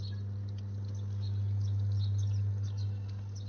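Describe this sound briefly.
Samsung top-load washing machine filling: water pours into the drum onto the clothes with light splashing, over a steady low hum from the machine that swells a few times.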